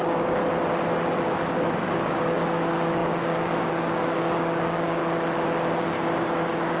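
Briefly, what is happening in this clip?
Onboard sound of a radio-controlled model aeroplane in flight: a heavy rush of air over the microphone.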